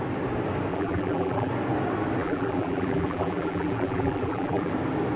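Steady low hum and hiss of room noise, unchanging throughout, with no distinct events.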